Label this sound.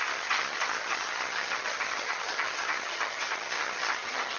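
applause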